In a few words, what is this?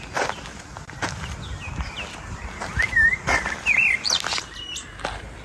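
birds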